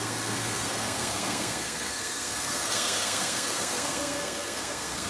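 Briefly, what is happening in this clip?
CIMTECH 2130 four-axis CNC router running: a steady hiss of machine noise with a thin, high steady whine as the gantry and tilting spindle head move.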